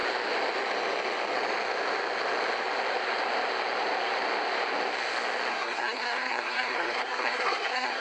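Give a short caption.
Eton FR250 radio's speaker giving out steady shortwave static while the dial is tuned between stations, with a few faint steady hum tones in the hiss and no station coming through clearly.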